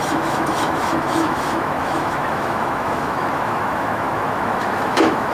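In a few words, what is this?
metal frame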